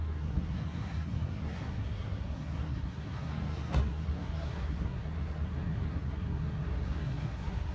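Street traffic with a steady low engine hum, and a single sharp knock about three and a half seconds in.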